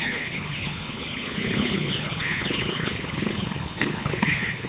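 Several birds chirping and calling over and over in short rising-and-falling notes, over a steady low background rumble.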